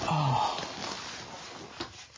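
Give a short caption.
Close rustling and rubbing of a leather jacket and motorcycle helmet gear as the helmet and headset are pulled off.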